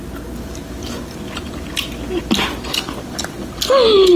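Person chewing a mouthful of butter-dipped king crab meat, with a few wet mouth clicks and smacks. Near the end comes a short hum that falls in pitch.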